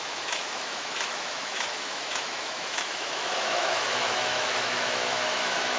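Steady rushing outdoor noise, with a run of light ticks about every half second in the first half and a low droning hum that comes in about four seconds in.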